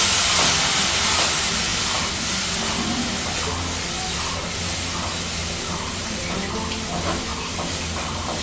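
Milk sizzling and steaming on semolina roasted in ghee in a hot non-stick pan, stirred and scraped with a silicone spatula. The hiss is loudest at the start and slowly dies down as the milk cooks off and the mixture dries to a crumbly filling.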